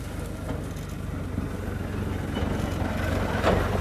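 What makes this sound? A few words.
vehicle engine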